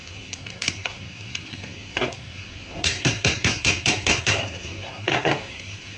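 Hard plastic taps and clicks on a Samsung 101 toner cartridge during refilling. A few scattered small clicks come first. About three seconds in there is a quick run of about nine sharp taps, roughly six a second, then two more knocks a moment later.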